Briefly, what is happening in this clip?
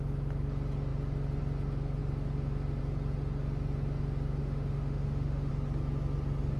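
Enviro200 single-deck bus's diesel engine idling steadily, heard from inside the passenger saloon.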